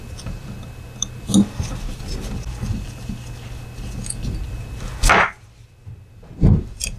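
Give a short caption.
Hex driver and the small plastic and metal parts of a TRX-4M crawler's front axle being handled as the differential screws are taken out: scattered light clicks and rattles, with a few sharp louder knocks and clatters.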